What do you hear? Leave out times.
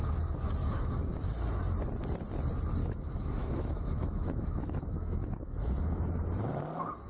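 Engines of sports cars pulling away one after another at low speed, among them a Ferrari California and a Roush Ford Mustang.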